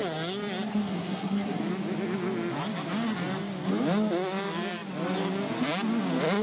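Several 125cc two-stroke motocross bikes revving hard as they go over a jump one after another. The engine pitch rises and falls with each bike, over a steady drone from others on the track.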